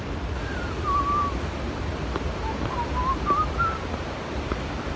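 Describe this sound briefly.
A person whistling a wandering tune in short phrases with pauses between them, over a steady low rumble of wind on the microphone.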